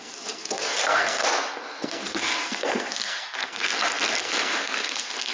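Clear plastic packaging bag crinkling and rustling as it is handled around a set of exhaust headers in a cardboard box, with small irregular crackles and knocks.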